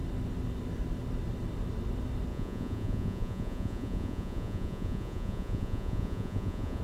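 Steady low-pitched background noise with a faint constant hum and no distinct events: room tone.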